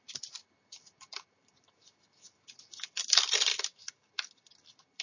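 Rustling and light clicks of rubber-stamping supplies being handled, with a louder rustle lasting just under a second about three seconds in.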